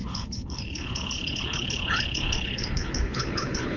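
Frogs calling from a rain-filled pool: a regular high-pitched clicking call about five times a second, joined about a second in by a steady trill that lasts about two seconds, with a few short chirps.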